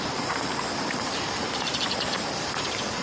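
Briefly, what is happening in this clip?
Outdoor garden ambience: faint insect chirping and a few short bird calls over a steady background hiss, with scattered soft taps.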